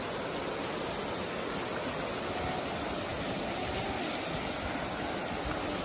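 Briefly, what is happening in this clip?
Park fountain's many water jets splashing down into the pool: a steady rush of falling water.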